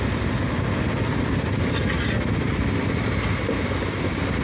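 Mobile crane's diesel engine running steadily with a low, rough rumble while it works the boom. A faint short scrape comes about two seconds in.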